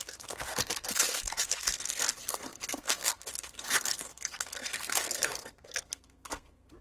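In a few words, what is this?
card pack wrapper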